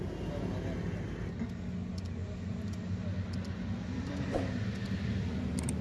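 A truck engine idling steadily, a low even hum, with a few faint clicks from wiring connectors being handled.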